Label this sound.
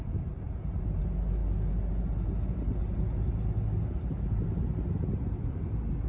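car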